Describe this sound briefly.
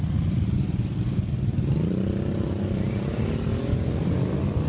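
A procession of cruiser motorcycles riding past one after another: a continuous deep engine rumble, with each bike's engine note swelling and sweeping in pitch as it revs and passes close by.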